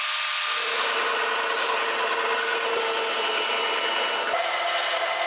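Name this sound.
bandsaw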